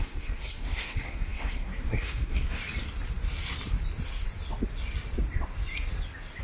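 Short hand broom swept across bare dirt ground in repeated swishing strokes, about two a second. Birds chirp in the background.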